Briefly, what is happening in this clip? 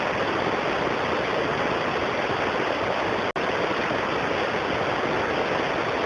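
Steady, even rushing noise of outdoor background ambience picked up by the camera microphone.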